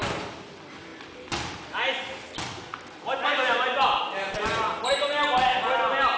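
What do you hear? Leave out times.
Basketballs bouncing on a wooden gym floor: many irregular thuds throughout, with the sharp ring of an indoor hall, mixed with players' shouts and calls.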